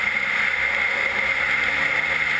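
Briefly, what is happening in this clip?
Yamaha WR450F single-cylinder four-stroke enduro motorcycle with an Akrapovič exhaust riding under way.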